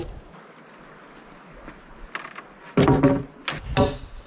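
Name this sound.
wood knocking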